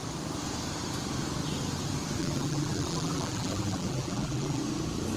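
Steady low hum of a motor vehicle engine running in the street, with general traffic noise.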